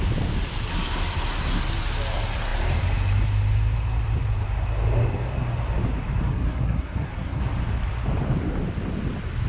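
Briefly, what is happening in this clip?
City street traffic on a slushy road: a steady low engine rumble.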